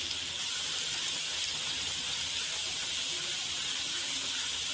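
Jalebi batter frying in hot oil in a shallow pan, with a steady sizzle as fresh batter is piped in.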